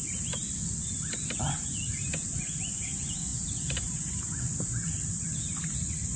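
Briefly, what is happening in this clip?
Steady high-pitched insect chorus, with short chirps scattered through it.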